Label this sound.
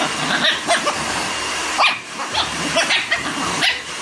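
dog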